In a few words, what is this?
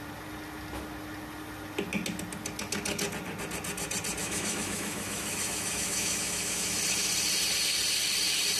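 lathe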